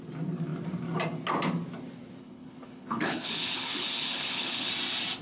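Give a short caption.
Metal tooling clicking and tapping on a cast-iron big-block Chevy cylinder head while a bowl-hog cutter is set up on the seat-and-guide machine.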